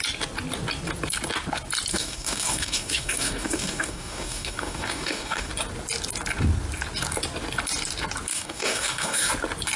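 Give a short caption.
Close-miked chewing and mouth smacking of braised pork trotter being eaten by hand: irregular wet smacks and sticky clicks, coming thick and fast throughout.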